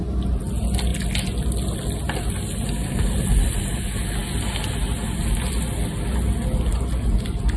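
Hot water poured in a steady stream from an electric kettle into an instant noodle cup, splashing over dry vermicelli noodles and seasoning as the cup fills.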